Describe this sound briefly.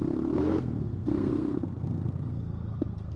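A trail motorcycle's engine runs over rough ground.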